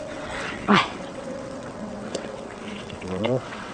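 An Amur tigress feeding on raw meat, with a few soft clicks from her chewing and licking. A faint, steady insect-like buzz runs under it.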